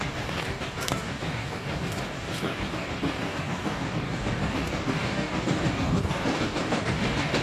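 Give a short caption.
Reading & Northern 425, a 4-6-2 Pacific steam locomotive, running light without a train.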